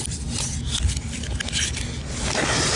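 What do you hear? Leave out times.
3D puzzle pieces being handled and fitted together by hand: an uneven run of small clicks, taps and scratchy handling noises.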